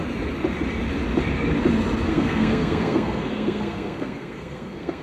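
Narrow-gauge train running on the rails, a steady noise that eases slightly toward the end.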